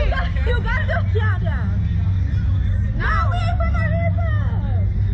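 Two women's high-pitched voices squealing and exclaiming in nervous excitement, strapped into a slingshot thrill ride, with a steady low rumble underneath.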